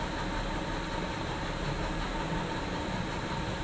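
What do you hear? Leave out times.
Steady hiss of microphone and room noise with a faint hum, unchanging throughout, with no distinct events.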